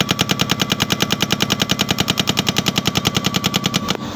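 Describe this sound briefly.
Hydraulic rock breaker on a Tata Hitachi Shinrai excavator hammering its chisel into the trench floor in a fast, even stream of blows.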